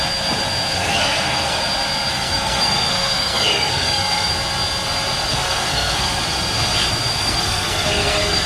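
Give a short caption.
Everett Railroad No. 11, a 2-6-0 Mogul steam locomotive, letting off steam.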